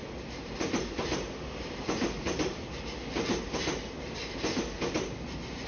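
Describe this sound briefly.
A twelve-car EMU3000 electric multiple unit running past a station platform: a steady rumble of the cars with repeated clicks of the wheels over the rail joints.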